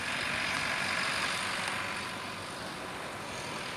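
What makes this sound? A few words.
telehandler engine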